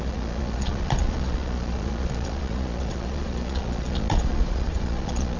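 Light clicking and tapping on a computer keyboard and mouse, with two sharper clicks about a second in and past the fourth second, over a steady low hum.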